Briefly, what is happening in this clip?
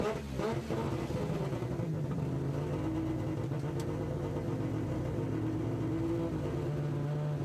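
Turbocharged 20B three-rotor rotary engine of a drag-racing Mazda6 running at idle.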